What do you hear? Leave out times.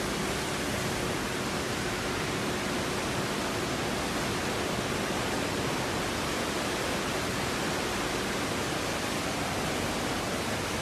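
Steady rushing noise of water moving through the aquarium tank's circulation system, even in level throughout, with a faint low hum underneath.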